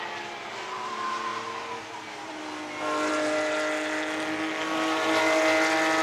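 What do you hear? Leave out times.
Race car engine at high revs heard through an onboard camera, its note rising and falling under heavy wind rush on the microphone.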